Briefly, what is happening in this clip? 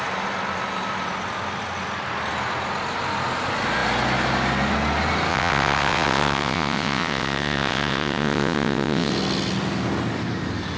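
Diesel semi-trucks with trailers driving past close by: engines running with tyre and road noise, the engine note rising and falling.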